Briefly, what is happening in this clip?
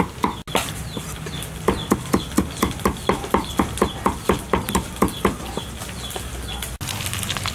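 Cleaver chopping garlic on a round wooden chopping board: four knocks.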